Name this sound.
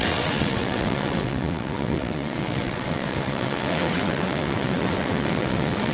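ocean surf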